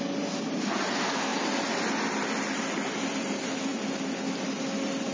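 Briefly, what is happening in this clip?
Crawler excavator's diesel engine running steadily at close range, a constant hum under a broad machine noise that swells briefly a few times.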